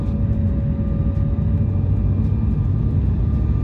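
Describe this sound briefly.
Jet airliner cabin noise on final approach: a steady rumble of engines and rushing air heard from a window seat over the wing, with faint engine whine tones coming and going.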